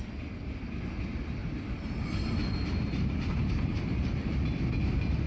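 Alaska Railroad freight train of flatcars loaded with highway trailers rolling steadily past, a continuous low rumble of wheels on rail that grows a little louder, with a faint high wheel squeal around the middle.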